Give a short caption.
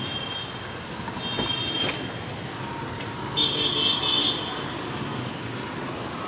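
Street traffic: a steady engine rumble with several short, high horn toots.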